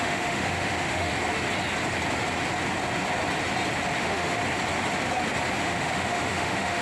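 Coach bus driving slowly across a paved lot, its engine running steadily under a continuous background din, with a faint steady tone throughout.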